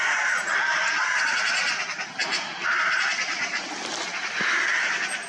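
Hooded crows cawing: a run of about five separate caws, each roughly half a second long, with short pauses between them.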